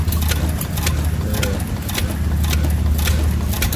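Small side-shaft gasoline engine running, with sharp ticks from its moving parts about three times a second over a steady low hum.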